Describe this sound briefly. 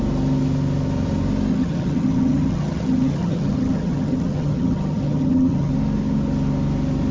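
A boat's engine running at a steady speed, an even low hum that does not change.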